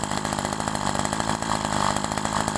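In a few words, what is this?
brush cutter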